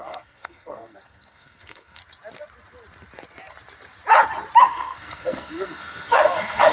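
An electric commuter train of the Salzburger Lokalbahn approaching, its running noise rising over the last second or so. A few short sharp calls, loudest about four seconds in, come before it.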